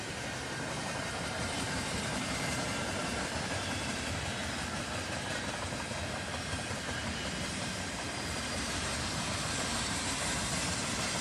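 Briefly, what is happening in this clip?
Double-stack intermodal freight train's well cars rolling past, a steady run of wheel-and-rail noise with clickety-clack as the wheels cross rail joints.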